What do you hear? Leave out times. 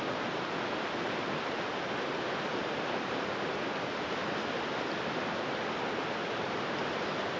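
Creek water rushing, a steady even noise with no change.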